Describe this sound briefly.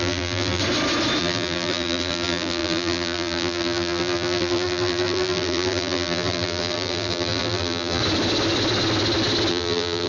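MD 530F helicopter's Rolls-Royce 250-C30 turboshaft engine spooling up during start.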